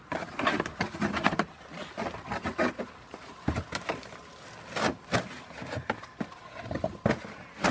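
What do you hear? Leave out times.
Cardboard box rustling, scraping and knocking irregularly as goats push their heads into it and shove it around.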